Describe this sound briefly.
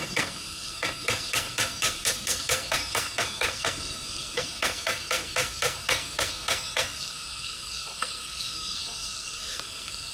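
Nails being hammered into green bamboo slats.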